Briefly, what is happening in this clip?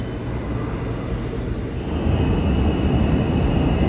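New York City subway train (Z train) pulling into an underground station.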